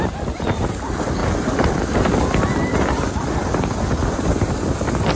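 Wind buffeting the microphone over the rush and scrape of a snow tube sliding down a snowy slope, with frequent small bumps and scrapes.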